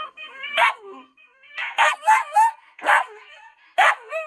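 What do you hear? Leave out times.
Small black-and-tan dog howling and yipping into a handheld microphone.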